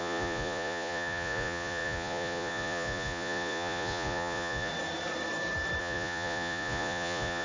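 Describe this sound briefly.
Dreame P10 cordless stick vacuum running with its floor brush on a rug.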